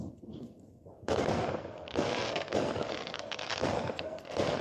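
Aerial fireworks going off: a sharp bang about a second in, then four more over the next few seconds. Each bang is followed by a rush of noise that slowly fades.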